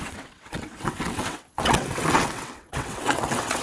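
Fabric of a parasol-base sandbag rustling as it is handled and spread open by hand, in three bouts with two short pauses.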